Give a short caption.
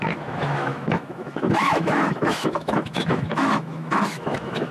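Old wooden boards being handled on a wooden workbench: a run of sharp knocks and clatters with a few short scrapes as they are set down and slid into place.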